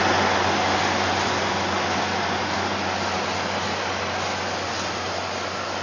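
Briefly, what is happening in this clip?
Yanmar AE447 combine harvester running as it harvests wheat, a steady engine-and-machinery noise.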